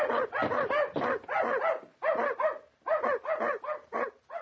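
A dog barking in a rapid, excited run, about three or four barks a second, with short pauses about two and three seconds in, the barks growing fainter near the end.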